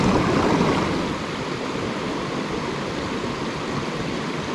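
Mountain creek flowing over rocks: a steady, even rush of running water.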